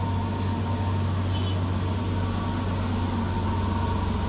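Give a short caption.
Heavy diesel truck engines running under load as they climb a steep hairpin bend, a steady low drone throughout.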